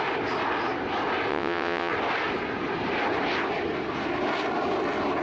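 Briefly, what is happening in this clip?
RNLAF F-16 fighter's Pratt & Whitney F100 turbofan running under display power as the jet manoeuvres overhead, a continuous loud jet roar.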